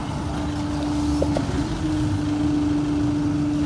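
A car engine idling: a steady low rumble with a constant hum over it.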